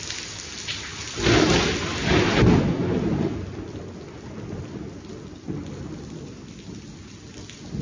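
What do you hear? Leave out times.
Heavy rain falling steadily on a pool and its concrete deck.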